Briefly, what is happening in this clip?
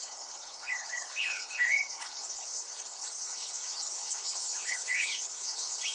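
Steady high-pitched insect chorus.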